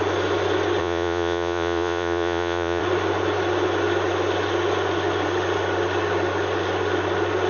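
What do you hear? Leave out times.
Borewell drilling rig running: a loud, steady machine drone with a low hum and a higher hum that hold unchanged throughout.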